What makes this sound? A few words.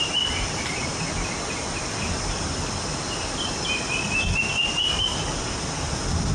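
bird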